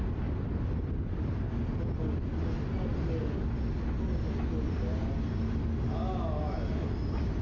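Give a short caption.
Cars of a Norfolk Southern mixed freight train (gondolas, a tank car, boxcars) rolling past, with the steady, continuous noise of wheels running on the rails.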